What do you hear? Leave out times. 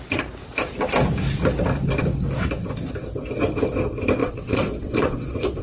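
A screwdriver working the screws out of a furnace draft inducer blower's metal housing: irregular clicks, taps and scraping of the tool and parts, with a couple of brief metallic rings.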